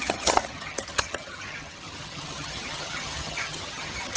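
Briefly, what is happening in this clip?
Footsteps through overgrown grass and brush, with scattered sharp clicks and crackles of twigs and leaves, and a few faint bird calls.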